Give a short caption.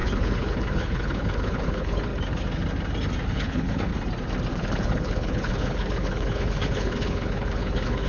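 Heavy diesel machinery engine running steadily.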